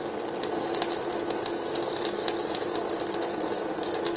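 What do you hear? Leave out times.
Stick-welding arc from an Arc200 welder, crackling and sizzling steadily as an electrode burns, with frequent sharp pops. The arc holds steady although it is fed through a welding cable well over 100 m long.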